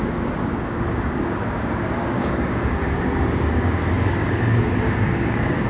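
Sydney Trains electric passenger train running, a steady rumble with a faint whine that rises slowly near the end.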